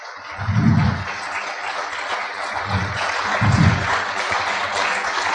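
Audience applauding, swelling within the first second and then holding steady, with a few voices sounding briefly within it.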